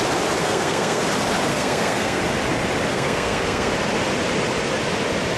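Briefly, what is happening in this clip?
Ocean surf breaking on a beach.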